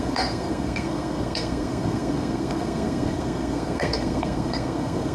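A few light, sharp clicks and taps of a metal serving spoon against dishes and food while tomatoes are spooned onto a roll, the loudest a little under half a second in and again about four seconds in, over a faint steady hum.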